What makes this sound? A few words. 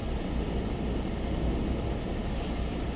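wind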